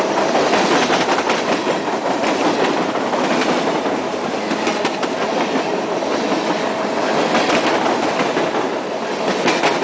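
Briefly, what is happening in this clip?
CSX coal train's hopper cars rolling past at speed at close range: a loud, steady rumble and rattle of steel wheels on the rails, with repeated clacks as the wheels cross the rail joints and a steady ringing tone underneath.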